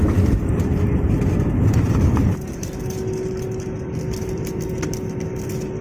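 Cabin noise of an Airbus A320-family jet landing, heard beside the wing: a loud, steady roar of engines and rushing air with a thin steady hum. About two seconds in, the roar drops suddenly to a quieter, slightly lower-pitched rumble as the jet rolls out on the runway with its ground spoilers raised.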